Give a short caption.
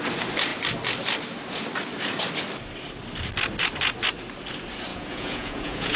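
Many camera shutters clicking in irregular rapid clusters, often in quick pairs, over a steady background hum, as press photographers shoot a handshake line.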